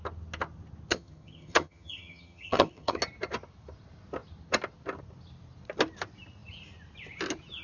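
Irregular sharp metal clicks and taps, about one or two a second, from a wrench being worked on the clutch line's fitting at a Honda Civic's clutch master cylinder to loosen it.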